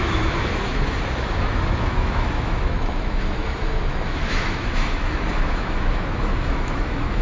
In the corner of the street, Traffic Sound, Walking in the street, Walking towards the west direction
Please turn up the volume a little
Binaural recordings, Sony PCM D100 + Soundman OKM II